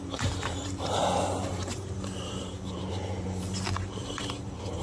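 Rubber door weatherstrip being pulled back by hand near a car door hinge: a sharp click about half a second in, then soft rubbing and two light ticks near the end.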